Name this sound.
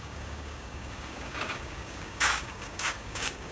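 swing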